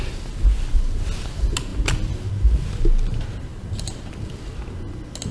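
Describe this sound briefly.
Low room noise with a few faint, scattered clicks.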